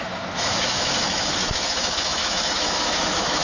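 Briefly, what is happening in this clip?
Narrow-gauge railway locomotives: a small diesel locomotive's engine running as it hauls a short train of wagons past close by, over a steady hiss of steam from the steam locomotives standing alongside.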